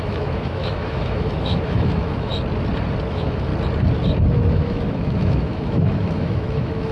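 Wind rumbling on the microphone of a moving bicycle, with a faint steady tone underneath and stronger buffets about four seconds in.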